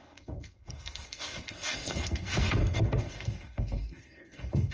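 Rummaging in an under-sink cupboard: irregular knocks and clinks of glass jars and bottles being shifted about, loudest a little past halfway through.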